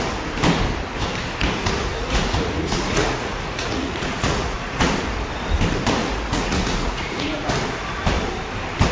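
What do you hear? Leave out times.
Boxing sparring: irregular thuds of gloved punches landing, mixed with footwork on the ring canvas, with voices in the background.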